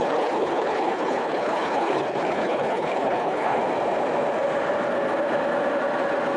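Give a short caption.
Freight train hauled by an electric locomotive, with container wagons, rolling past close by: a steady, loud rush of wheels on rails that holds at the same level throughout.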